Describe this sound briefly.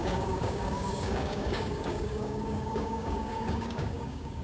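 Electric tram running along street track: a steady rumble of wheels on the rails.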